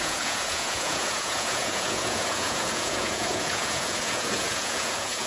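Small waterfall pouring steadily off a rock ledge, its water splashing down in a continuous rushing hiss.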